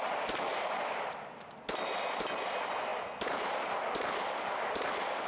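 Eight shots from a Glock 9mm pistol, fired in groups of three, two and three with short pauses between the groups, each followed by a long echoing tail. The two middle shots are on a steel plate, and a faint ring of the struck steel follows them.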